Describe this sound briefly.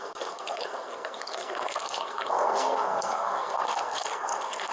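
Hot soup being ladled and stirred in a large metal pot with a wooden spoon, the liquid splashing and trickling, with scattered light clicks and knocks of wood against metal.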